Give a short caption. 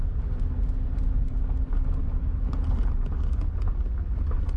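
Vehicle driving over a narrow road of loose stones, heard from inside the cabin: a steady low rumble of engine and tyres, with frequent sharp clicks and knocks from the gravel and the jolting body.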